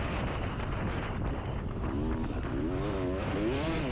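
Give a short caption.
Yamaha YZ250 two-stroke motocross engine being ridden hard, its pitch rising and falling over and over as the throttle opens and closes, over a constant rush of noise.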